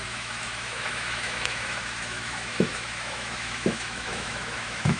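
Cabbage frying in oil and grease in a large skillet, a steady sizzle. A few light knocks sound through it.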